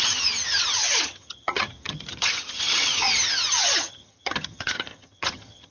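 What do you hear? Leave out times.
Milwaukee M18 cordless impact wrench spinning off the lug nuts of a Chevy Silverado 2500 HD wheel.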